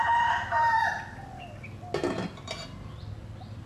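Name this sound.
rooster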